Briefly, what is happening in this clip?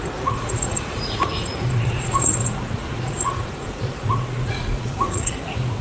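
Birds calling outdoors.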